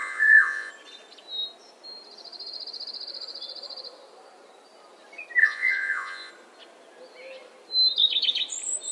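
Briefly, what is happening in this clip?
Morning birdsong: several songbirds chirping and trilling in bouts.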